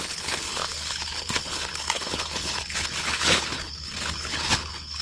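A plastic bag of rice crinkling and rustling as it is handled, with scattered light clicks and taps, over a faint steady high whine.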